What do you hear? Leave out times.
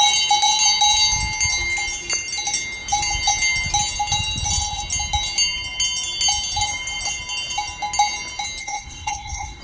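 Cowbells on grazing cows' collars, several bells of different pitches clanking irregularly and ringing on together as the cows move their heads.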